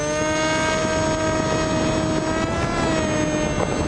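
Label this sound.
model airplane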